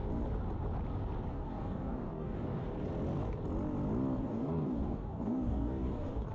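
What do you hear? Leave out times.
Enduro motorcycle engine running hard off-road, its revs rising and falling continuously as the throttle is worked, over a steady rushing noise.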